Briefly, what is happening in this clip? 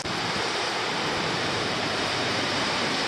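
Steady rushing wind that slowly grows louder.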